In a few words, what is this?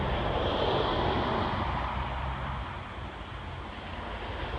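vehicle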